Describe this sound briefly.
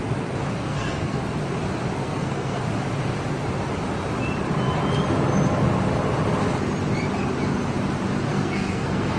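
Steady low engine hum under a continuous haze of outdoor background noise, with a few faint short high chirps.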